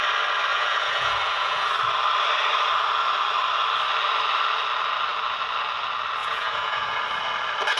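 Six-transistor pocket AM radio playing a steady rush of static through its small speaker, dipping slightly in level about two-thirds of the way through. The antenna signal reaches the radio with no direct connection, through a coil clipped to the antenna leads and coupled to the radio's internal antenna.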